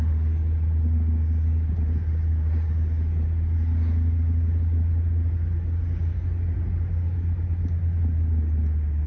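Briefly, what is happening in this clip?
Inside a moving car's cabin: a loud, steady low rumble of engine and tyre noise while cruising along a highway.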